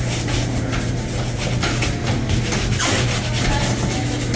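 Shoe leather being rubbed during a shine: a run of quick, even rubbing strokes over the polished shoe, over a steady low hum.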